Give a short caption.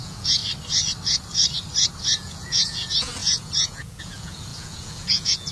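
Nestling birds begging.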